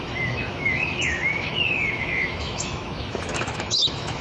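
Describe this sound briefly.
Sparrow chirping.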